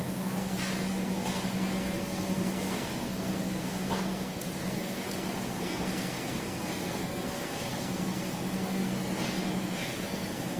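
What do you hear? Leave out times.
Steady, loud, low mechanical hum of supermarket machinery such as refrigeration or ventilation, with a few scattered faint clicks.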